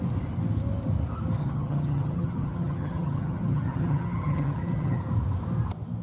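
Outdoor ambience with faint bird calls over a steady low rumble and a steady high hiss; the hiss cuts off suddenly about five and a half seconds in.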